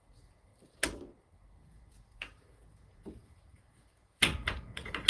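Sharp metal clicks of pliers and a retaining clip being worked onto the end of a lawnmower transmission shaft: single clicks about one second apart, then a quick cluster of clicks near the end.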